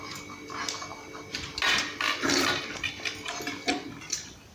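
Close eating sounds: irregular clicks and wet smacks of a hand mixing rice and curry on a steel plate and of chewing, loudest a little under halfway through.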